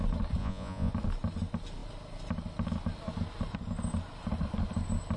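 Motorcycle engine running at low speed over a rough dirt road, a choppy low rumble with frequent small clicks and rattles from the bumps.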